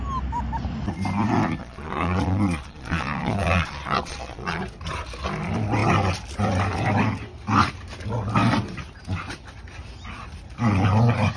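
Several dogs play-fighting, growling and snarling in irregular repeated bursts.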